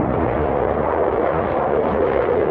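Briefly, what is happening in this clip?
F-15J fighter's twin Pratt & Whitney F100 turbofans running at high power, afterburners lit, as the jet flies its display: a loud, continuous jet roar.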